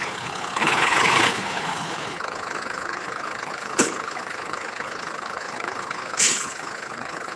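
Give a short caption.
Massey Ferguson 240 tractor's three-cylinder diesel engine running hard under load while pulling a heavily loaded trailer.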